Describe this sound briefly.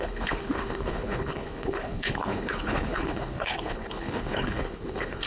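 A person eating chicken and fried rice close to the microphone: wet chewing with many irregular, crisp crunching bites.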